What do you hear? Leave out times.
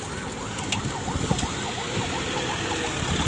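An escort vehicle's siren yelping.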